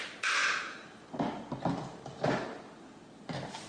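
Plastic clicks and taps from a Ninja Creami Breeze pint container and its lid being handled and fitted to the machine: one louder clatter about half a second in, then a few lighter taps.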